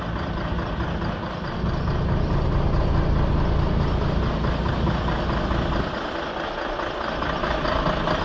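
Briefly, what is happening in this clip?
Mercedes-Benz SK 3234 truck's V6 diesel engine idling steadily, its loudness rising and falling.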